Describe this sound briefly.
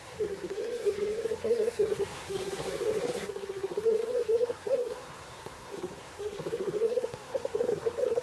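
Black grouse cocks rookooing in display on a lek: a low, dove-like bubbling coo in rapid pulsed phrases that rise and fall.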